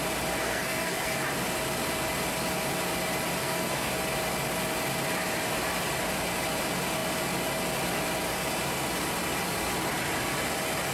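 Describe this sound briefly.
Giddings & Lewis CNC vertical turning lathe running with its table turning empty: a steady machine hum, with a higher tone that comes and goes.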